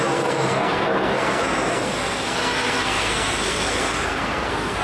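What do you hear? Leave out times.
Busy city street ambience.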